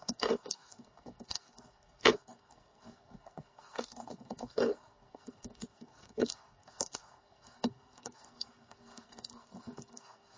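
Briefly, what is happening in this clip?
Masking tape being cut with a knife and peeled off a freshly painted vice.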